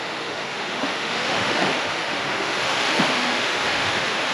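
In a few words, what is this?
vehicle splashing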